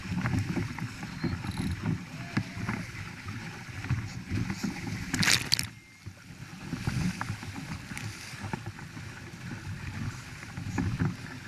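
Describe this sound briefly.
Wind buffeting the microphone of a deck-mounted action camera and water rushing and hissing along the hull of a Nacra 6.0 catamaran sailing at speed, with a few sharp splashes of spray hitting the camera.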